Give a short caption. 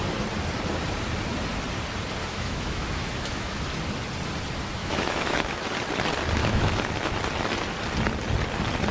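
Rain pouring steadily on a tent's fabric.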